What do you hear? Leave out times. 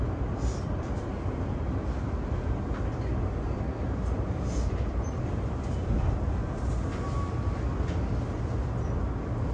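E231 series electric train heard from inside: a steady rumble of the running gear with a thin traction-motor whine that slowly falls in pitch as the train slows.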